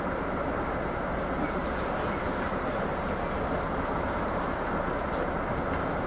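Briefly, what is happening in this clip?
Steady running noise of a city bus in motion, heard from inside: continuous engine and road rumble.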